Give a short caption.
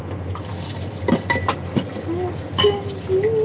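Kitchen sink sounds.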